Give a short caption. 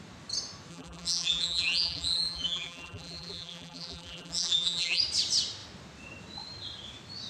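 Oriental magpie-robin singing.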